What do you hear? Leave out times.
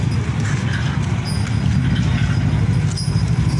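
Motor vehicle engines running close by in road traffic, a steady low rumble.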